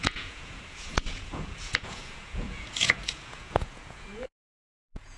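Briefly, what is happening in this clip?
Kitchen knife chopping garlic cloves and shallots on a plastic cutting board: irregular knocks of the blade on the board, some louder strikes trailing off briefly.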